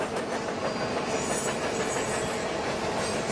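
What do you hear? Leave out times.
Grain hopper cars of a freight train rolling steadily past, their wheels clacking over the rails.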